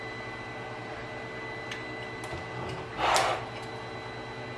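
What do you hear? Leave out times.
Hand disassembly of a chartplotter's internals: scattered small clicks and taps of a screwdriver and parts.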